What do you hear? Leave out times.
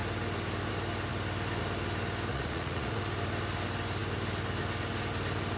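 Tractor engine running steadily, powering a small square baler through its PTO shaft as the baler picks up a windrow of hay.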